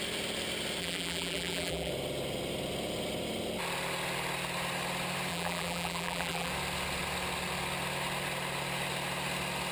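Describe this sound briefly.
Hawker Sea Fury's radial piston engine running hard, heard from inside the cockpit, its tone shifting several times through aerobatic manoeuvres.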